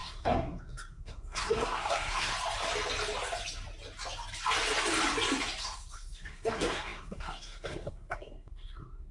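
Shoes being scrubbed by hand in water: irregular splashing and scrubbing in uneven spurts, louder through the first half and quieter near the end.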